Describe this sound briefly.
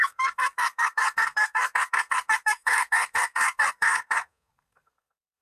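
Red junglefowl hen calling.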